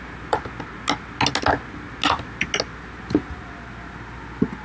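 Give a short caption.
Typing on a computer keyboard in bursts.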